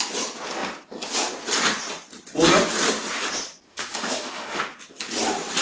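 Rustling and swishing of a karate gi in several short bursts as blocks and strikes are performed, with the count "uno" called out about two and a half seconds in.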